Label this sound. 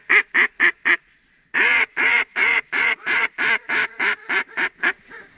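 duck call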